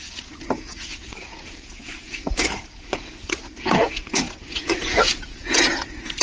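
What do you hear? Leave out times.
Dry sticks and twigs snapping and crackling, handled as firewood: a quiet stretch.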